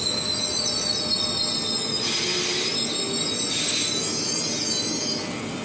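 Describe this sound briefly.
Train wheels or brakes squealing at the station in several high, slightly wavering tones over a steady rumble of the railway.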